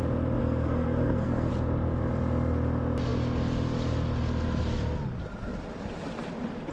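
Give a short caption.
Small outboard motor on a one-person skiff.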